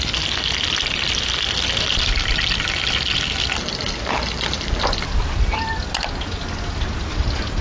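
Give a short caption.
Beef cutlets sizzling and crackling in hot oil in a frying pan.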